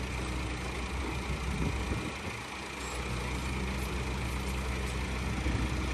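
Diesel engines of a Hitachi tracked excavator and a Massey Ferguson tractor running steadily, the low engine note easing briefly about halfway through as the excavator swings and drops a bucket of soil into the tractor's trailer.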